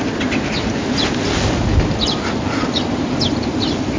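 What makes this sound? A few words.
bird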